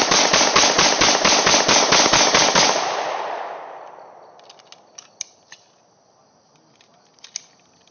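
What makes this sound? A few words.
pistol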